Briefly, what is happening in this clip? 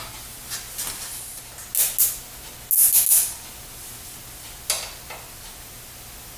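Scattered light metallic clicks and clinks of hand tools and parts as a Vincent motorcycle's footpeg and rear brake pedal assembly is unbolted and moved aside.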